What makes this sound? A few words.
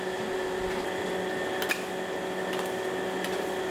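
machine hum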